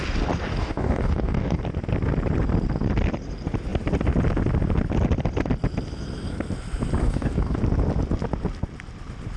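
Wind buffeting the microphone over the rumble of an electric mountainboard's pneumatic tyres rolling on asphalt, with many small clicks and knocks from the board.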